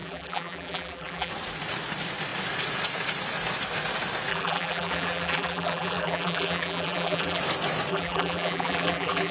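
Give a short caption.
Mule-drawn potato digger working through the soil: steady metal clattering and rattling with some squeaking.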